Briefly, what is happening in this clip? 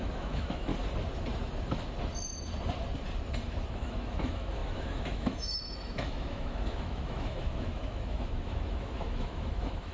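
Indian Railways passenger coaches rolling past over jointed track and points, with a steady deep rumble, clickety-clack and several brief high wheel squeals.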